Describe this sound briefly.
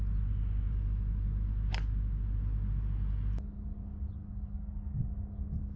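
Golf clubs striking balls.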